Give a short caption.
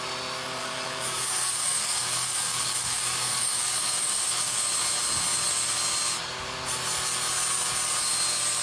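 Handheld electric sander starting up.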